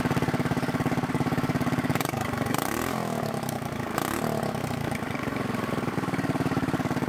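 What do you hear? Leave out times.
Predator 212 single-cylinder go kart engine running under load as the kart is driven, its pitch rising and falling with the throttle.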